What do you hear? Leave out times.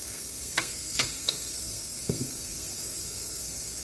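Arccaptain Cut 50 plasma cutter cutting through 3/4-inch steel plate at 50 amps on 60 psi air: a steady hiss of the arc and compressed air.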